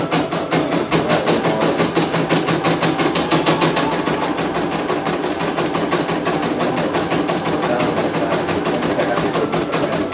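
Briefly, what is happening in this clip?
Computerized embroidery machine stitching a design: a fast, even chatter of needle strokes.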